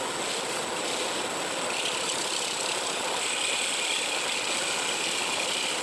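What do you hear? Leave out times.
Wood lathe running with a bowl spinning on it while a cloth or pad is held against the turning wood: a steady whirring with a thin high whine, in three stretches broken by short cuts.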